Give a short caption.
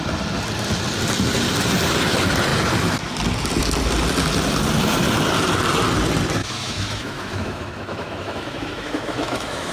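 OO-scale model train running on layout track: a steady rattling rush of wheels on rail and motor, swelling and fading several times as the train passes close by.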